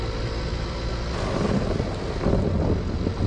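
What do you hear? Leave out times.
Pickup truck driving on a rough forest road: a steady engine and tyre rumble with frequent small jolts and rattles, and wind buffeting the microphone.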